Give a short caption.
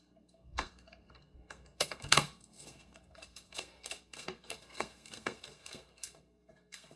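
Precision screwdriver turning out the Phillips screws of a laptop's bottom case, with irregular small clicks and taps of the bit and hands on the case.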